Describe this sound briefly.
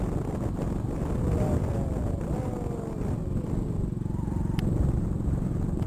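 Wind rushing over the microphone of a moving motor scooter, with the scooter's small engine running under it.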